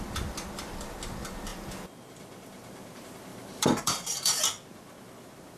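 A toaster oven's timer dial being turned, giving a run of small clicks for about two seconds. Then come a few sharp metal clinks, the loudest sounds, of a kitchen utensil knocking on the work surface.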